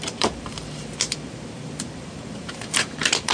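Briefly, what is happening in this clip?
Prizm football trading cards being handled and sorted by hand.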